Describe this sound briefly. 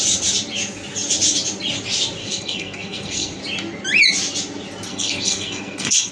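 Lovebirds pecking at and tearing a green leafy vegetable: a busy run of quick, crisp crackles and rustles of the leaf.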